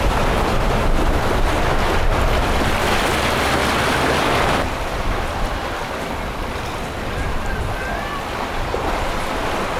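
Sea waves washing against a seawall, with wind rumbling on the microphone; about four and a half seconds in, the sound drops suddenly to quieter surf.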